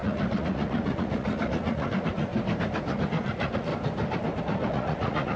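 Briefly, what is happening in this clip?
Steam train, a black locomotive hauling carriages, passing at running speed with a rapid, steady rhythmic beat.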